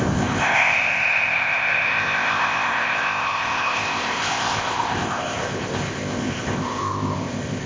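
Ice rink scoreboard horn sounding one steady blast of about three seconds as the game clock runs out, marking the end of the period and the game, over the noise of the rink.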